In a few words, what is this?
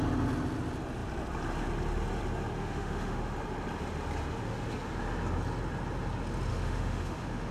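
outdoor rumble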